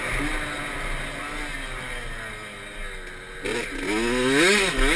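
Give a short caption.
Kawasaki KX65's small two-stroke single-cylinder engine revving as the dirt bike is ridden, its pitch climbing and falling over and over as the throttle opens and closes, with sharp drops where it shuts off.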